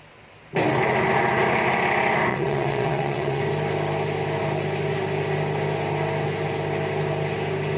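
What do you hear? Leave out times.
Front-loading washing machine running an empty spin.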